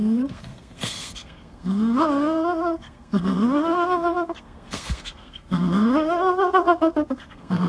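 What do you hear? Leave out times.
Domestic cat meowing over and over.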